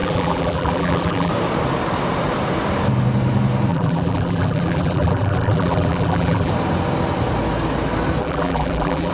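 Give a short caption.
Steady freeway traffic noise over a low hum of idling engines.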